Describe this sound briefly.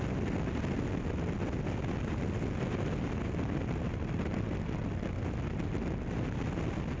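Honda CTX1300 motorcycle riding at a steady road speed: its V4 engine running under a constant rush of wind on the microphone.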